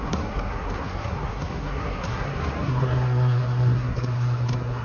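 A low, steady engine-like hum that grows louder about halfway through, with a few light, sharp clicks over it.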